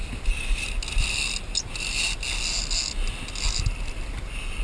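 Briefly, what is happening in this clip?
Conventional big-game fishing reel being cranked against the load of a hooked billfish, giving scratchy, scraping patches over a steady low rumble.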